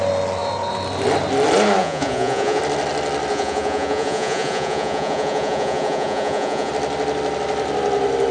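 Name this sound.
race car engine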